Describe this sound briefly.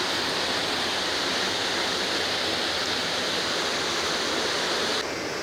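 River water rushing and splashing as a steady hiss that grows slowly louder.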